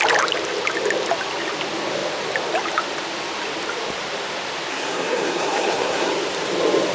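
Water splashing and trickling as a long pole is plunged into the lake from a boat and drawn back up, with small drips and a soft slosh about five and a half to six and a half seconds in.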